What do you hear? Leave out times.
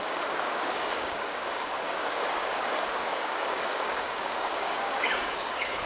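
Shallow stream flowing steadily over pebbles: a continuous rushing of water.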